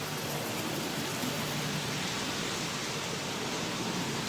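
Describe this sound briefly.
Model train running on the layout track.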